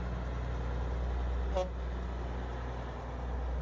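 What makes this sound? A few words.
truck engine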